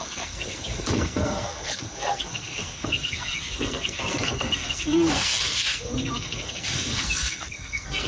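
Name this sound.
ambience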